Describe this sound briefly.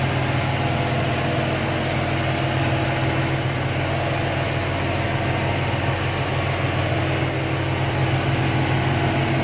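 Motor boat under way at speed: the engine running steadily under load, with the rush of water and wake along the hull.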